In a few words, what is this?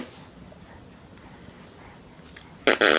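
baby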